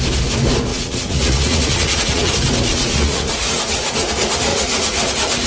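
Sponge scrubbing a stainless-steel sink deck in rapid back-and-forth strokes, rubbing at rust stains and built-up grime around the faucet holes.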